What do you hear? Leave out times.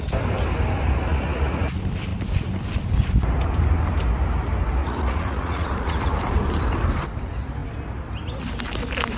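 Outdoor ambience from a string of short shots cut together: low wind rumble on the microphone with faint rustling and small clicks, changing abruptly at each cut.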